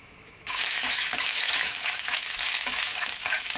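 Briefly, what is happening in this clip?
Chicken hearts and minced garlic frying in perilla oil in a nonstick pan.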